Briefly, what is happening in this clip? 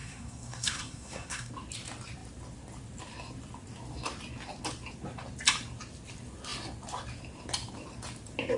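Soft close-up chewing and wet mouth clicks of a person eating with their hands.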